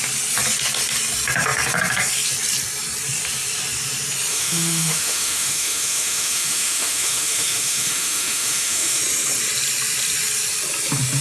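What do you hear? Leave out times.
Water running from a tap into a sink.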